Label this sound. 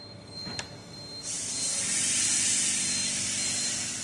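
machine hiss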